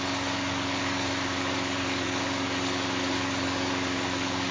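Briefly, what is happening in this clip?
Four-stroke push lawn mower engine running steadily at normal mowing speed, its crankcase lubricated with car wax in place of oil. The pitch holds even throughout.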